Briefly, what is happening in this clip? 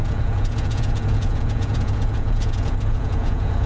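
Semi truck's diesel engine running, heard from inside the cab as a steady low drone, while the truck hauls a load of corn.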